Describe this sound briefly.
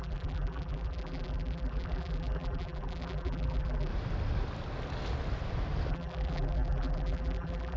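Steady wind rumble buffeting the microphone over the rushing wash of waves and surf in a boat inlet.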